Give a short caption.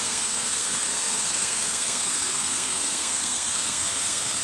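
Water of a small rocky cascade pouring over stone ledges: a steady, even rush with a strong high hiss and no breaks.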